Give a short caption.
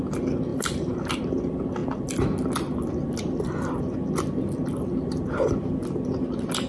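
A person chewing a mouthful of soft vinegar-stewed pompano fish, heard close up, with scattered wet clicks and smacks of the lips and tongue.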